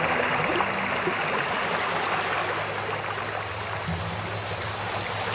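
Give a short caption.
Shallow stream running over rocks and a small riffle, a steady wash of water.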